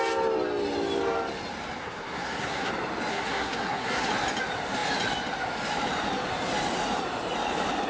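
Amtrak passenger train passing at speed. The locomotive's horn sounds, drops in pitch as the locomotive goes by, and stops about a second in. Then comes the steady rushing clatter of the passenger cars' wheels on the rails.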